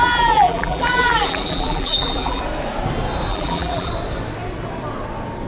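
Shouting voices over hall noise in the final seconds of the period. A little over one and a half seconds in comes one sharp, loud signal with a brief high ring, marking the end of the first period.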